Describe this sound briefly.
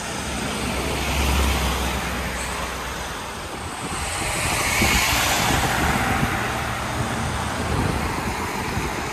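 Wind gusting on the microphone, with cars passing now and then on the two-lane highway alongside.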